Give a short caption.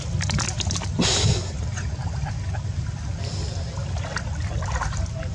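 Pond water splashing and dripping as macaques swim and climb out onto the rocks.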